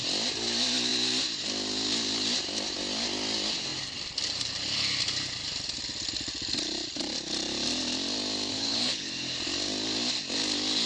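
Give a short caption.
KTM 450 single-cylinder four-stroke motocross bike engine, heard on board, revving up and falling back over and over as the rider accelerates along a dirt track.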